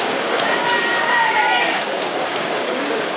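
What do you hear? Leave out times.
A crowd in a swimming pool hall shouting and cheering on swimmers: a steady loud din.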